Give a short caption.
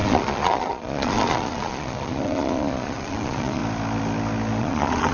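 Tractor engine driving a PTO-powered chaff cutter that is chopping green bullet grass (napier) fodder, running steadily under load. Its pitch and loudness jump several times.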